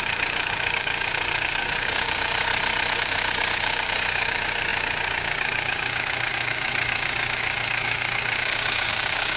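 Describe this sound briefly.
Mitsubishi Pajero's 2.8-litre 4M40 turbo-diesel idling hot, with a rattle from the engine that the owner suspects is the timing chain.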